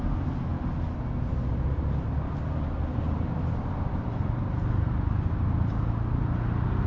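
City street ambience: a steady rumble of road traffic.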